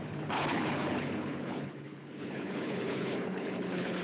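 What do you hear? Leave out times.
Combat sound on a WWII film soundtrack: a steady drone of aircraft engines under rough bursts of gunfire and explosions.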